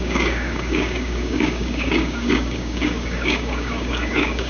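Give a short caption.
Close-up chewing of crunchy food.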